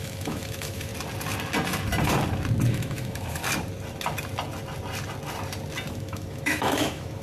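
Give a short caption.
Metal knife cutting toasted sandwiches on a flat griddle pan, scraping and knocking against the pan in scattered strokes.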